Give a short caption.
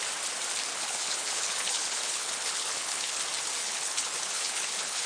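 Steady heavy rain falling on a hard surface: a dense, even hiss of countless drops with a fine crackle of single splashes, holding at a constant level throughout.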